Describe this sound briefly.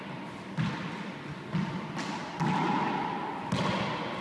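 A handball rally: a small rubber ball is slapped by hand and smacks off the walls and floor of an enclosed four-wall court.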